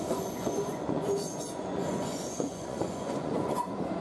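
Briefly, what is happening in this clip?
Class 66 diesel locomotive pulling a train, its GM-EMD two-stroke V12 engine running under power, heard from a coach window close behind. A long, wavering wheel squeal from the curving track rises and falls over it, with rail clicks.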